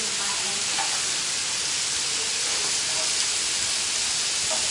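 Slices of meat sizzling steadily on a hot barbecue grill plate.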